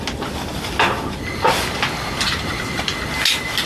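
Several sharp clicks of a red utility lighter being triggered at the burner of an old Coleman propane stove, trying to light it. The clicks are irregularly spaced, with two close together near the end, and the burner has not yet caught.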